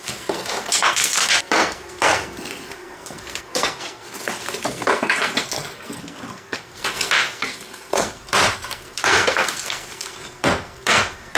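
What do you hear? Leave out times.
Hand hammer striking old red chimney bricks and mortar to knock them loose: irregular sharp blows, sometimes in quick runs of several strikes, with broken brick clinking and crumbling.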